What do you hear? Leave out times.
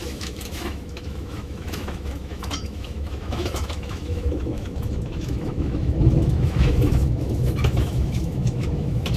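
ICE high-speed train running on the track, heard from inside the carriage: a steady low rumble with a faint hum and scattered clicks and knocks.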